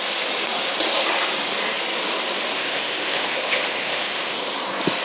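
Chopped onions and tomatoes sizzling in hot oil in a kadhai, frying down into the masala base, with a few light clicks; the sizzle slowly gets quieter.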